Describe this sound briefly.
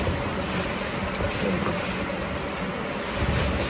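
Plastic bags and packets rustling and crinkling as they are handled and rummaged through.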